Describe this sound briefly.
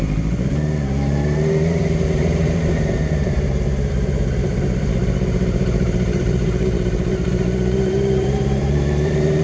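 Yamaha sport bike's engine at low speed.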